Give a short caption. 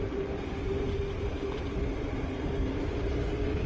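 Wind buffeting the microphone of a helmet- or chest-mounted action camera on a moving mountain bike, with the hum of knobby tyres rolling on asphalt, wavering in pitch with speed.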